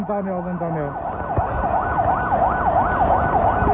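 Emergency vehicle siren on a fast yelp, its pitch sweeping up and down about four times a second and continuing steadily. A voice trails off, falling in pitch, over the first second.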